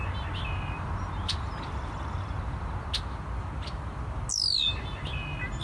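Wild songbirds chirping and calling, with a few sharp clicks and one loud call that sweeps downward in pitch about halfway through, over a low steady rumble.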